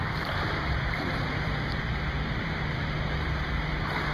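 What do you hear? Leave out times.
Swimming-pool water splashing and sloshing continuously as a person wades and swims through it, swelling louder several times.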